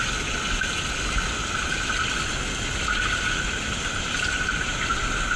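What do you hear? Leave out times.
Kitchen faucet running steadily into a stainless steel sink, water splashing in the basin.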